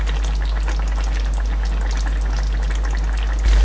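Chopped vegetables frying in oil in a hot pan: a steady, fine sizzling crackle, with a low hum underneath.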